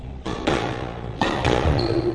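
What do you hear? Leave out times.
A squash rally starting.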